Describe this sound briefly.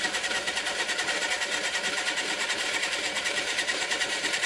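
Small electric pottery wheel running steadily at speed, spinning a vinyl record. It makes a constant motor whir with a fast, even pulse and a thin high whine.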